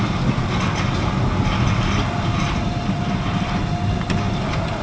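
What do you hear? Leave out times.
Small family roller coaster train of caterpillar-style cars running along its steel track past the camera, a steady low rumble with a faint steady whine and a few light clicks.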